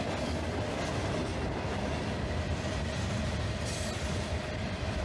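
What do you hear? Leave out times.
Union Pacific freight train of covered hopper cars rolling steadily past, the wheels clacking over the rails, with strong wind buffeting the microphone.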